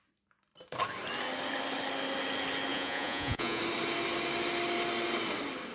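Electric hand mixer whirring as its beaters whip egg whites in a ceramic mug, starting about half a second in. A click and a step up in pitch come a little past halfway, and the sound fades out near the end.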